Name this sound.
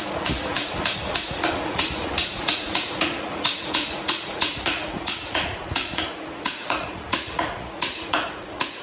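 hammer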